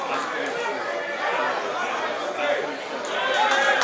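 Live football-ground sound: overlapping shouts and chatter of players on the pitch and a small crowd of spectators, growing a little louder near the end.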